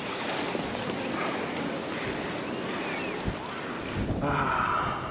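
Wind buffeting the microphone over the steady wash of ocean surf under a fishing pier, with faint voices in the background.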